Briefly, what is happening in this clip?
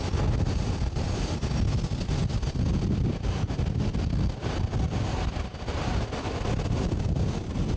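Boeing 747-8's four GEnx turbofans at takeoff thrust, a loud steady roar with a heavy low rumble as the jet rotates and lifts off, with wind buffeting the microphone.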